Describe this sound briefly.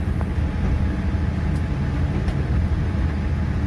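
Steady low rumble of cabin noise inside a Boeing 787-8 Dreamliner as it moves on the ground.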